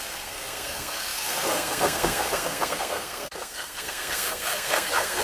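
Pressure-washer jet spraying water onto a foam-covered car body: a steady hiss with spattering, broken off abruptly about three and a half seconds in and then carrying on.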